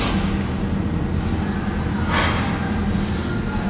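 A man breathing out hard twice, about two seconds apart, with the effort of kettlebell goblet squat reps, over a steady low hum.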